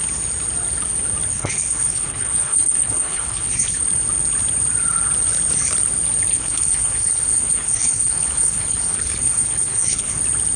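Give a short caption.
Outdoor night ambience: a steady high-pitched insect trill.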